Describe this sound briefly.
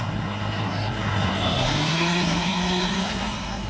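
Kubota tracked machine's diesel engine running under load, its pitch rising and falling several times as it works.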